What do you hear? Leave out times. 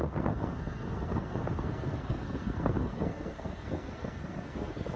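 Two diesel locomotives running as they move slowly along a yard track: a steady low rumble.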